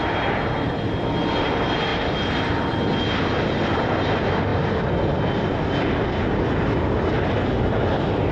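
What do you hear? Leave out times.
The twin GE CF34-8E turbofans of an Embraer E175 spool up to takeoff thrust.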